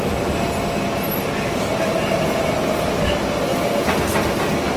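R160 subway car heard from inside, rolling into a station as it slows to a stop: a steady rumble of wheels on rail with a faint steady whine, and a few light clicks about four seconds in.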